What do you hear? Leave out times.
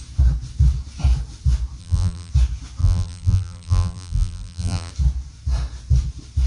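Feet thudding on a carpeted floor in a quick, steady rhythm during mountain climbers, dull low thumps as the legs drive in and out in turn.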